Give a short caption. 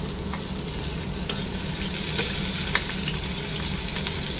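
Whole fish shallow-frying in hot oil in a stainless steel wok: a steady sizzle with scattered clicks and scrapes of a metal spatula against the wok.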